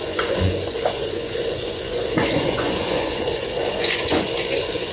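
Apple compote simmering over low heat in a stainless steel pot: a faint steady hiss with a few soft clicks.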